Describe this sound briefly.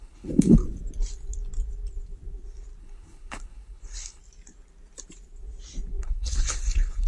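Footsteps crunching and rustling through dry fallen leaves and grass, with scattered crackles of brush, while someone walks slowly uphill. A faint steady hum sits underneath.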